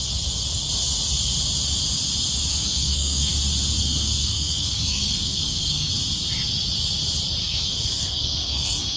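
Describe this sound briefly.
Cicada chorus: floury baker cicadas, with green grocer cicadas further off, making a steady, loud, high-pitched drone.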